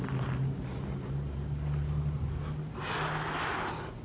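Low, steady hum of a motor vehicle's engine running, its pitch stepping up slightly about halfway through. A short hiss comes near the end.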